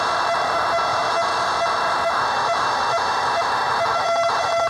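Old home-computer data recording played back from cassette tape: a shrill, steady multi-tone signal with a harsh data warble, pulsing about three times a second, cutting off suddenly near the end.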